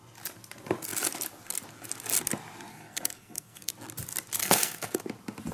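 Clear plastic wrapping on a box of firecrackers crinkling as it is handled, in a run of sharp, irregular crackles, loudest about two-thirds of the way through.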